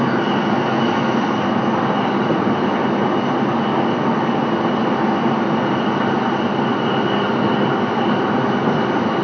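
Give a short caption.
Running sound inside a JR East E233 series commuter car, recorded in motor car MoHa E233-1043 between stations: a steady rumble of wheels on rail with the hum of the traction motors.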